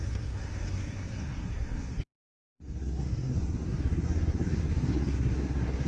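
A motorcycle engine running steadily as a group of road racing bicycles rides past, louder about halfway through. The sound cuts out completely for about half a second a little after one and a half seconds in.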